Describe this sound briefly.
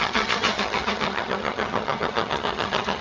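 Steam locomotive hauling a passenger train under steam, its exhaust beating in a fast, even rhythm and growing steadily louder as it approaches.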